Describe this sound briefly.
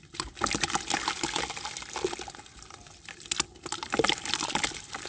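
Dry yellow dirt chunks snapping and crumbling in the hands, crumbs and dust dropping into a bucket of water.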